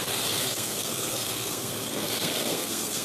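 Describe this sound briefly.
Shampoo and oxygen-booster cleaning solution sprayed onto a soaked rug: a steady hissing spray of liquid that swells now and then.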